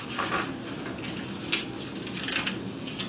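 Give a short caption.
Soft, irregular rustling of bedclothes and magazine pages.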